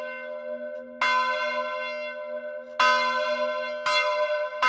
Saint-Jean-Pierre-Fixte, France - St-Jean-Pierre-Fixte (Eure-et-Loir)
St-Jean-Pierre-Fixte (Eure-et-Loir)
Volée automatisée